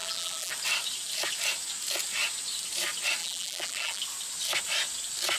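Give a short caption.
Knife chopping vegetables on a cutting board.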